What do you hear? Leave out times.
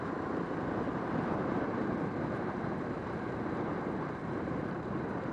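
Motorcycle under way, its engine running under wind and road noise.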